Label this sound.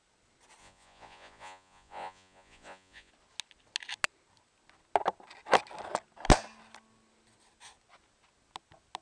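handling noise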